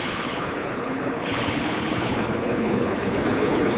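Korail electric commuter train pulling into a subway station platform. Its running noise grows steadily louder as it draws close and the cars pass by, with two short spells of high hiss in the first half.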